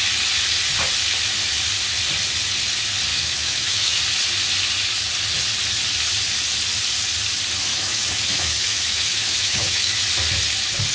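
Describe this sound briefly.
Coated chicken pieces frying in bubbling oil in a frying pan: a steady sizzle with scattered pops and crackles.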